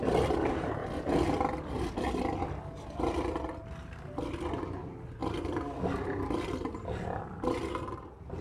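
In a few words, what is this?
lion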